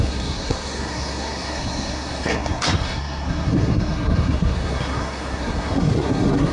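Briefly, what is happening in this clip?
Tractor engine idling steadily.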